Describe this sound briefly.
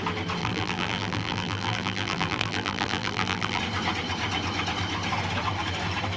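Engine of a 1950s Ford F-100 pickup running steadily at idle, a fast, even clatter over a low hum.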